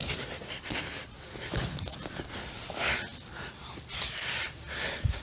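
Grapplers breathing, with gi fabric rustling and scattered soft knocks of bodies shifting on the mat during a pressure-passing exchange.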